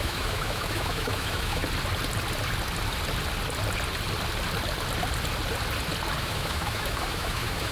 Zhonggua Rd., Puli Township, 南投縣 - Small brook
Small brook
Binaural recordings
Sony PCM D100+ Soundman OKM II